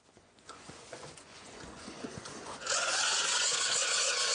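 Small electric fan switched on about three seconds in, running with a steady whir of air and a motor whine.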